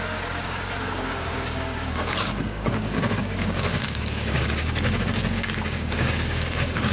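BMW 335i's turbocharged straight-six running at low speed. From about one and a half seconds in, a rapid irregular crackle of sharp clicks comes from the rear tyres as they scrub and skip, as a welded differential forces both rear wheels to turn at the same speed while the car manoeuvres.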